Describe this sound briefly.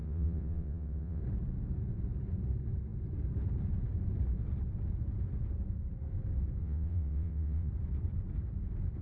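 Steady low rumble of a car driving on a rough gravel road, heard from inside the cabin: tyre and road noise with the engine running.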